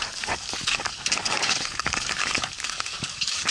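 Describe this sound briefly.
Hikers' footsteps crunching on a snowy, rocky trail, with irregular clicks and scrapes of trekking poles and rustling of clothing and packs, over wind noise on the microphone.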